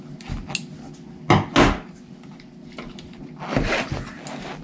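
Small clicks and knocks from hands working on the plastic and metal chassis of an ECX Temper Gen 2 1/18 RC rock crawler: two sharp clicks about one and a half seconds in, then a brief scuffing rustle near four seconds.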